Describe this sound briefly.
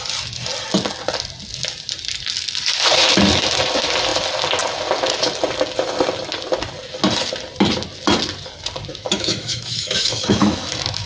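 Egg omelette sizzling in a stainless steel frying pan, with a metal spatula scraping and clicking against the pan as it is lifted and folded.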